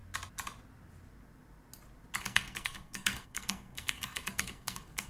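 Typing on a computer keyboard: a quick run of keystroke clicks, a pause of about a second and a half, then a fast, dense run of keystrokes.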